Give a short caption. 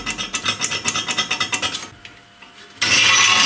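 A tape measure and a steel square scraping and rubbing on a rusty steel channel while a cut line is marked out.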